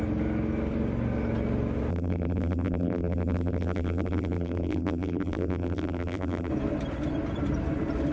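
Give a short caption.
Old Toyota Landcruiser 4WD driving on a rough dirt track: the engine runs steadily under load, with rattles and knocks from the body over the bumps.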